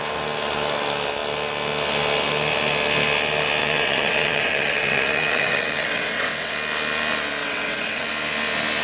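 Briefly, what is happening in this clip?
Single-stage snowblower's small gasoline engine running steadily under load as it throws snow, its pitch wavering slightly.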